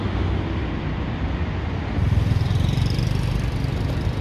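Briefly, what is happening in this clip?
Road traffic.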